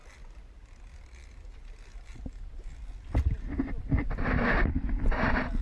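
Low rumble of wind and water around a fishing boat. From about halfway there are several sharp knocks and a few loud bursts of rushing, splashing noise.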